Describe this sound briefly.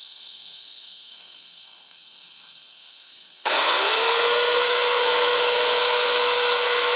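A hiss that fades.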